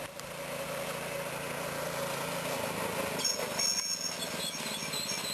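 Mini bike's small engine running steadily as the bike rides toward the listener, growing slightly louder, its note shifting a little about halfway through.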